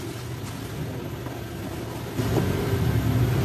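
A motor running steadily with a low hum, growing louder about two and a half seconds in.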